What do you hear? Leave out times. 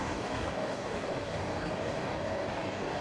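Freight train of covered hopper cars rolling past: steady rumble and clatter of steel wheels on rail. A continuous tone wavers slightly in pitch over the rolling noise.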